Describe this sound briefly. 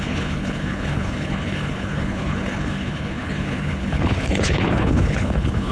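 Steady low hum throughout.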